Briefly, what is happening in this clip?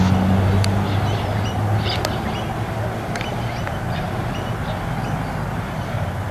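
Outdoor ambience: a steady low hum under faint, scattered high bird chirps.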